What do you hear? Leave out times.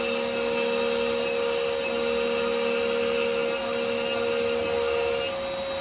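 A CNC router spindle runs with a steady whine while its bit cuts maze channels into a wooden board, under a dust-collection shoe drawing air through its hose.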